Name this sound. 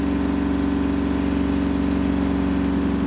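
washing machine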